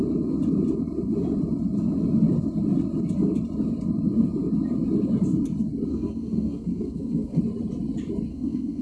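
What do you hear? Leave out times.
Jet airliner cabin noise during the climb after takeoff: a steady low rumble of the engines and airflow.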